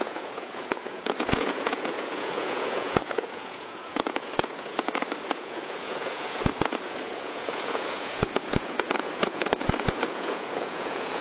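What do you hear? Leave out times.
Aerial fireworks going off continuously: a dense crackle of bursting shells with frequent sharp bangs.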